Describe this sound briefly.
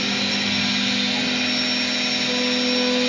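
CNC wood router's spindle running and its bit cutting a groove into a wooden door panel.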